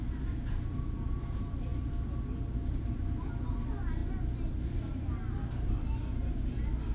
Taoyuan Airport MRT, Zhongli Dist., Taoyuan City - In the MRT compartment
In the MRT compartment, broadcast message sound, Child, Binaural recordings, Sony PCM D100+ Soundman OKM II